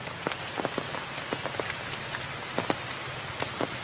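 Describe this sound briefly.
Heavy rain falling steadily.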